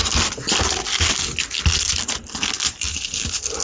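Foil-wrapped baseball card pack crinkling and tearing in the hands as it is picked up and ripped open, with irregular crackles that are loudest in the middle.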